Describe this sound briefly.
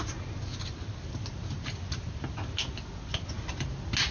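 Scattered small clicks and taps of a trading card being handled and slid into a plastic card sleeve and a rigid plastic top loader.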